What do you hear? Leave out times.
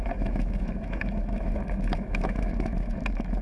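Mountain bike rolling fast over a gravel forest trail, heard from a bike- or helmet-mounted action camera: constant wind rumble on the microphone with tyre crunch and rattling of the bike.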